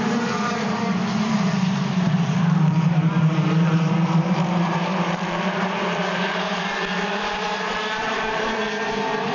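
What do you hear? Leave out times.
A pack of mini stock race cars running at racing speed on the oval, their four-cylinder engines overlapping, with the pitch rising and falling as the cars accelerate and ease off.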